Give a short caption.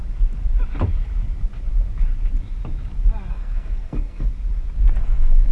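Steady low rumble and water noise from a small fishing boat at sea, broken by scattered short knocks.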